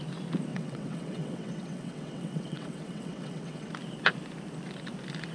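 Light rustles and scattered clicks from a coconut crab and a plastic bag being handled in undergrowth, with one sharp click about four seconds in, over a faint steady insect drone.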